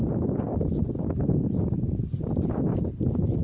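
Wind buffeting the microphone in a steady low rumble, with scattered light knocks.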